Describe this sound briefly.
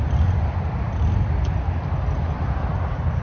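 A steady low rumble throughout, with indistinct voices in the background.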